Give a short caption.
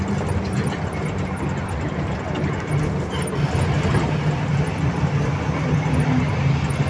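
Steady engine and road noise inside the cab of a moving trailer truck.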